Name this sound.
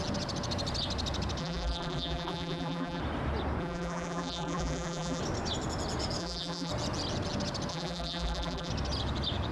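birds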